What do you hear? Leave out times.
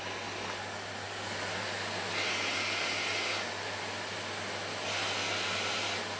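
Philips PowerPro Compact 1900 W bagless canister vacuum running at full suction.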